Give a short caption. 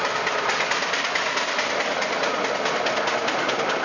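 Steam traction engine coming up the road and passing close by, a dense rapid clatter of its working motion and wheels that grows louder as it nears.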